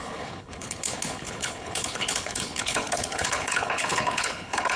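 Rapid, irregular metallic clicking and clinking from rigging hardware, a ratchet strap with its hooks and buckle being worked around an engine on a hoist. It starts about a second in and pauses briefly near the end.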